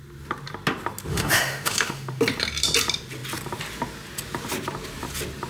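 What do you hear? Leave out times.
Irregular light clinks and taps of a screwdriver and metal parts, with the handling of a rubber drive belt, as a new belt is worked onto the drum and motor pulley of a Bosch tumble dryer.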